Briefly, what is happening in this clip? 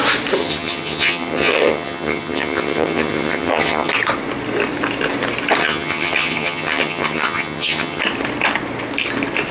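Close-miked chewing and crunching of thin-crust pizza, with many sharp crisp bites and mouth clicks scattered through, over a faint steady low hum.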